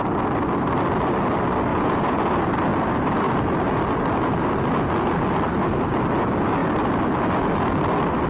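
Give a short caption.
Steady roar of wind on the microphone at over 200 km/h on a Triumph Daytona 675, with the engine running under it. The helmet's chin wind deflector is missing, which lets in more wind noise.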